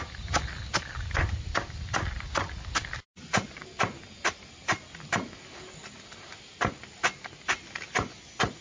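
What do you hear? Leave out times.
Knife chopping on a cutting board.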